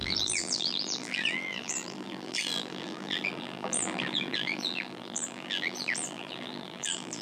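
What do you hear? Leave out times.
Several songbirds singing in a busy chorus of quick high chirps and warbled phrases, with notes overlapping almost without pause.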